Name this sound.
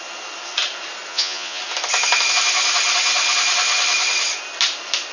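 power drill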